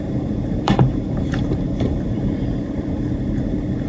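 A few scattered keystrokes on a laptop keyboard, typing a chat message: one sharp click about a second in, a fainter one soon after, and a few more near the end, over a faint room hum.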